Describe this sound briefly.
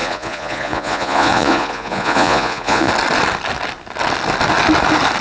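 Grey plastic mailer bag crinkling and rustling in irregular bursts as it is handled and opened by hand.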